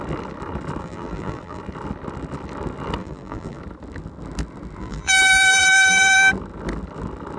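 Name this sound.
horn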